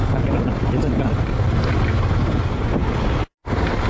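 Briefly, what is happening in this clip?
Wind buffeting the microphone over the steady low hum of a moving motorcycle's engine and road noise.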